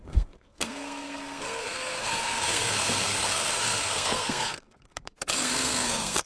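Power drill boring a hole with a twist bit through the blank plug in a boat's dash panel: one run of about four seconds, the motor whine stepping up in pitch, then a second, shorter run near the end.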